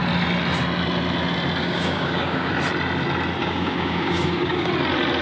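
An engine running steadily at a constant speed, its pitch dropping slightly near the end.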